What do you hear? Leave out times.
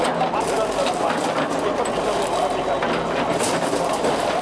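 Backhoe loader's engine running as its bucket breaks down a brick wall, with bricks and rubble crashing down several times, under steady crowd voices.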